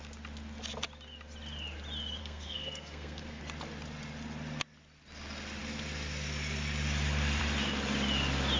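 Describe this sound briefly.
Cars running on a wet road: a steady low engine hum.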